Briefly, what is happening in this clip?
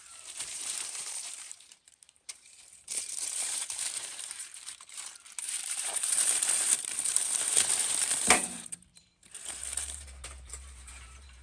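Aluminium foil being pulled open and crumpled off roasted ducks in a baking tray, in long crackling stretches with short pauses.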